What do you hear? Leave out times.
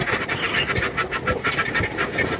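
Birds calling in a rapid series of short, repeated notes, with a few louder bursts.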